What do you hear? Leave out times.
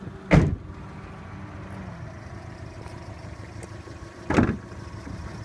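Car body clunks.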